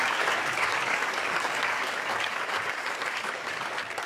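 Audience applauding, a dense patter of hand claps that slowly fades.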